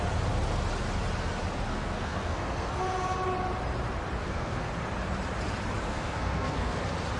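Street traffic noise with wind rumbling on the microphone while moving along a city street, and a vehicle horn tooting briefly about three seconds in. The sound fades out near the end.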